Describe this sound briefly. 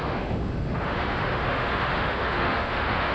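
Wind rushing and buffeting over the microphone of a camera riding on a moving motorcycle, with a few brief lulls.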